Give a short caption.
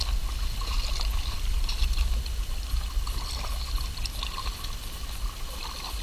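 Kayak paddle strokes: the blades dipping into calm water and dripping as they lift, with small irregular splashes and trickles over a steady low rumble.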